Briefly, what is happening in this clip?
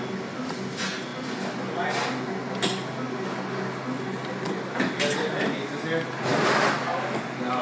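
Claw crane machine being played: a steady machine hum with scattered clicks and knocks from the claw and controls, and background voices in a public room.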